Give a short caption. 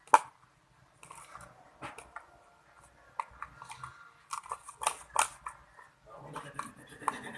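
Irregular small clicks and crackles from hands working slime-making materials.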